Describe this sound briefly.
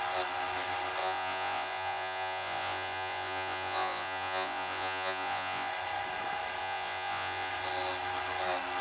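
Electric chainsaw chain sharpener running with a steady motor whine.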